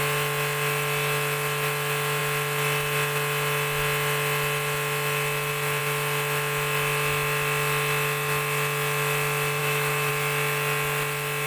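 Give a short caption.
Pressure washer running steadily: a constant motor-and-pump drone with the hiss of the water jet spraying onto a concrete floor.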